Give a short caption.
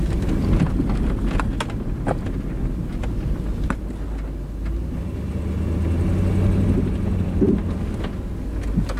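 Plow truck's engine running under load, swelling and easing off repeatedly as it pushes its front plow into a heavily drifted snowbank, just barely getting through. A constant low rumble runs underneath, with scattered sharp clicks and knocks.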